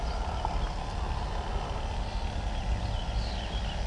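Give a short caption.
Steady low outdoor rumble, with short high chirps scattered through it.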